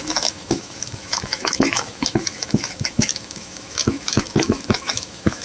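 Marker pen writing on a small handheld whiteboard: irregular taps and short scratches of the tip, a few each second.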